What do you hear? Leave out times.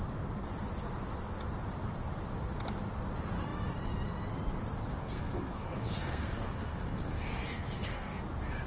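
Crickets chirping in a steady, high-pitched chorus, over a low background rumble.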